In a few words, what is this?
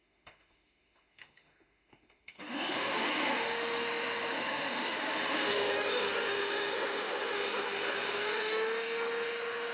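vacuum cleaner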